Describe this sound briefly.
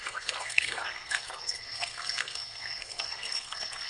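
River water trickling and babbling over stones. A high, rapidly pulsing trill of night insects sits above it.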